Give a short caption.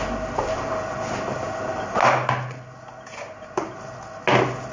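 Sharp wooden knocks and bangs from someone rummaging through drawers and cupboards.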